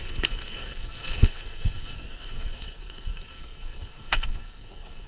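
Mountain bike riding fast downhill over a rough dirt trail: tyres rolling over dirt and leaves with a heavy wind rumble on the camera microphone, and the bike knocking and rattling over bumps, several sharp knocks along the way, loudest near the start and about four and a half seconds in.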